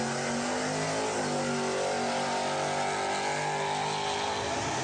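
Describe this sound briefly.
Drag-racing car engines running loudly and revving, their pitch rising and falling.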